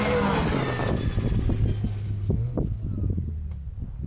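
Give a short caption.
Snowmobile engine passing close by.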